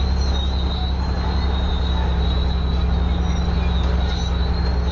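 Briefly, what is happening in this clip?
Large crawler bulldozer's diesel engine running steadily under load, with a steady high-pitched squeal over it.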